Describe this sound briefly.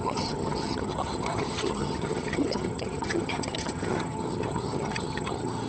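A pet squirrel breathing hard and wheezing after exertion, held right up against the microphone, with many small irregular clicks and rustles of fur and blanket over a steady hiss. The owner fears the wheeze is a breathing problem.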